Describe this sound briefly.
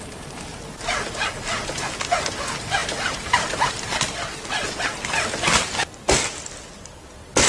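Dry wood being gathered and cut: scratchy crackling through dry brush and several sharp cracks of branches snapping.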